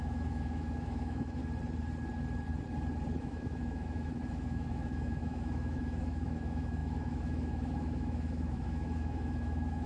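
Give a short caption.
Open passenger boat's engine running steadily underway: a deep, even drone with a steady higher whine over it.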